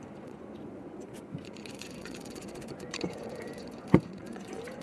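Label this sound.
ratchet wrench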